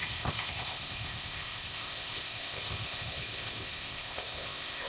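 Chopped bell pepper, onion and tomato sizzling steadily in olive oil in a stainless steel skillet on a gas burner, with a couple of faint pops about half a second in.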